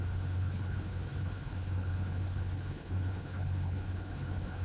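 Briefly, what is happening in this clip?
2022 Royal Enfield Classic 350's single-cylinder engine running while riding.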